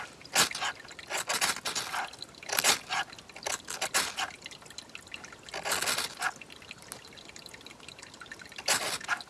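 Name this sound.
ferro rod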